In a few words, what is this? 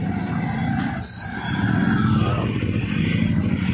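motorcycle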